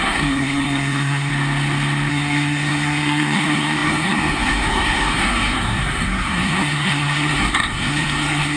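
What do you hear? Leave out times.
Spec Racer Ford's four-cylinder engine running hard on track, heard onboard through a constant rush of wind in the open cockpit.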